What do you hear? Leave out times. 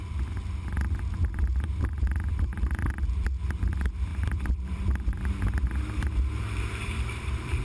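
Loud, steady low rumble of wind and road noise on the microphone of a Honda Civic Type R (EK9) driving downhill. Under it, the car's engine note faintly rises and falls as it works through the bends.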